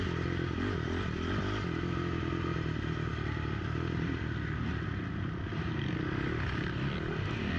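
ATV (quad) engine running steadily under way on a dirt trail, its pitch wavering slightly with the throttle.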